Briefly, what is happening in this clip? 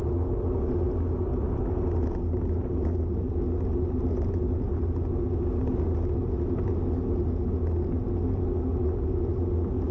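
Steady, loud rumble of wind buffeting and road vibration picked up by a GoPro Hero5 Session camera on a road bike while riding.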